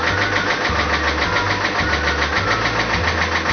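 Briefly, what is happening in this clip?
An engine runs steadily with a fast even pulsing, driving the hydraulics of a homemade tractor backhoe as its swing bracket is moved.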